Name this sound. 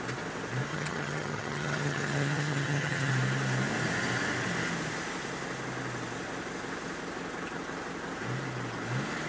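car engine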